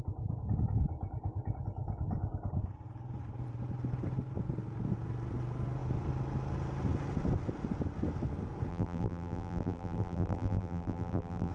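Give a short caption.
Motorcycle engine running while riding, its pitch shifting with speed, under heavy wind noise on the microphone.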